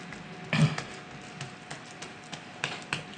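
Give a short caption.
Hands patting and pressing a ball of dough flat on a silicone baking mat: a few soft taps and thumps.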